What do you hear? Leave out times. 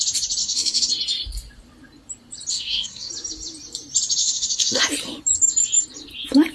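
Small birds chirping and trilling in short high bursts, played through a TV speaker.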